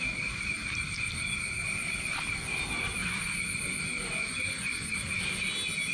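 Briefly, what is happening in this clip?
Night insects, crickets among them, chirping in a steady high-pitched chorus.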